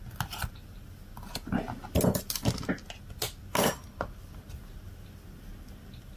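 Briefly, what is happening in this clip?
Handling sounds from smartphone repair work.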